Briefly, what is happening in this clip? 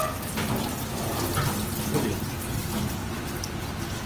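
Water running from a kitchen spray faucet onto a whole sea bream being rinsed in a stainless steel sink, with a few light clinks and knocks of kitchen work.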